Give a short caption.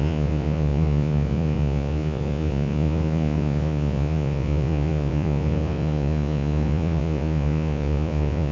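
Steady low hum with a faint, even background of room noise, typical of a sound system's mains hum picked up through an open microphone.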